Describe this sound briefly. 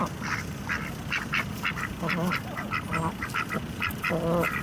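Flock of domestic ducks quacking.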